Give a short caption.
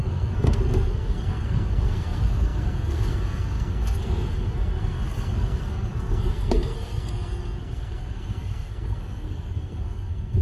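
Steady low rumble of a vehicle driving along a road.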